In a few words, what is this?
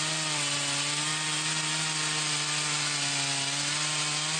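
chainsaw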